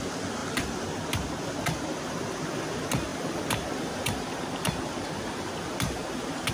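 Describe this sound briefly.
Machete chopping the husk of a green jelly coconut on a wooden block.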